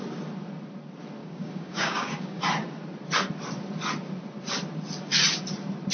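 Blue painter's tape being peeled off the hull of a wooden strip-built kayak in a series of short ripping pulls, about seven of them roughly every two-thirds of a second, starting about one and a half seconds in.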